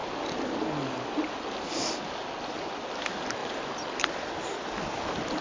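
Shallow rocky stream running over stones: a steady rush of water, with a few faint ticks.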